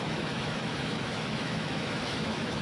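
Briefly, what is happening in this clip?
Steady, loud background noise of a woodworking factory floor.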